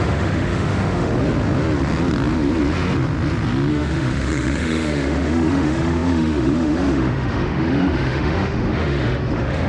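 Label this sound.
motorcycle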